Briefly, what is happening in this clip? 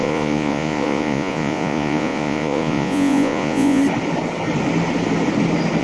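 Steady background room noise.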